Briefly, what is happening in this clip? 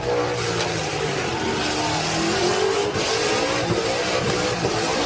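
Car doing a burnout: the engine held at high revs, its pitch rising and falling, over a loud, continuous tyre squeal.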